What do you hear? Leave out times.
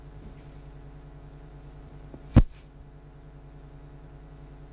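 Steady electrical mains hum made of a stack of even tones.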